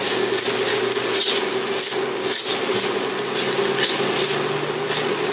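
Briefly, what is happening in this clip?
Red silicone spatula scraping and stirring diced onion and peppers sautéing in oil across the bottom of an enamelled pot.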